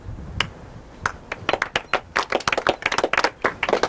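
Small crowd clapping: a few lone hand claps at first, then more people join in, building to scattered applause.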